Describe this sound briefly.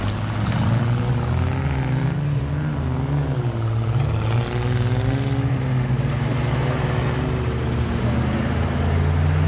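Off-road 4x4 engines, among them a GAZ-66 truck, revving up and down again and again as they push through deep snow.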